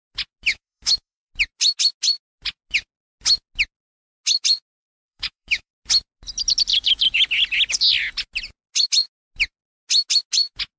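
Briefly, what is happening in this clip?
Common chaffinch calling: short, sharp, high call notes repeated in quick pairs and triplets.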